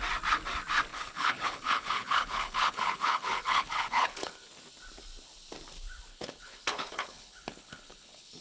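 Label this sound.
hand saw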